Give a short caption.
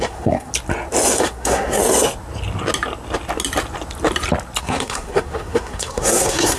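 Close-miked slurping and chewing of ramen noodles.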